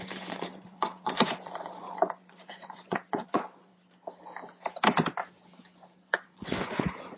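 Clicks, taps and light scrapes of screws being hand-started into a plastic speaker adapter and grille in a motorcycle saddlebag lid, with a few short high squeaks about one and a half and four and a half seconds in. A steady low hum runs underneath.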